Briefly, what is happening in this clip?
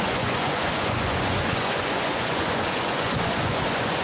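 Shallow mountain stream rushing steadily over and between boulders.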